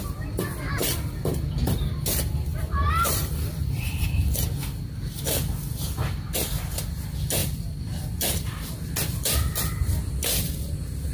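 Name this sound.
hand tool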